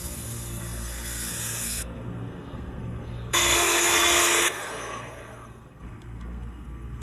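Powdered whipped-topping mix pouring into a bowl with a hiss for about two seconds. Then an Emjoi electric hand mixer runs for about a second, beating the cream and cream cheese; this is the loudest sound. A low steady hum lies underneath.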